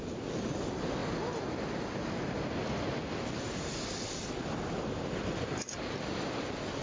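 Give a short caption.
Sea waves breaking and washing onto the shore, with wind buffeting the microphone.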